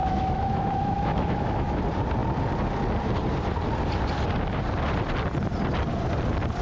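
Onboard sound of a racing kart at speed: its engine running with a steady high whine that rises slightly about a second in and then eases, under heavy wind noise on the microphone.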